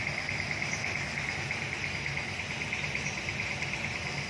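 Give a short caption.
Insects chirring in a steady, unbroken high-pitched trill, over a steady low hum.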